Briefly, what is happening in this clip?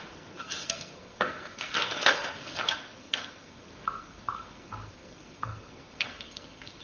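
A metal spoon clinks and scrapes in a stainless steel pot and foil cups are handled.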